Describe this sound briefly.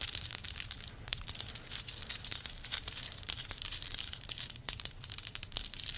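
A necklace handled close to the microphone for ASMR: a continuous light rattling and clicking of its beads or links.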